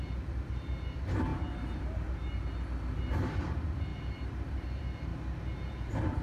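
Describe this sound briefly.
Engine of a Sumitomo ST500M lattice-boom mechanical truck crane running steadily while it holds a suspended load on the hook, with a high warning beeper sounding in short repeated beeps.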